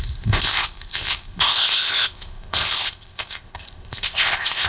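Metal spoon stirring a wet chopped-chicken and egg mixture in a stainless steel bowl: irregular scraping and clinking strokes against the bowl.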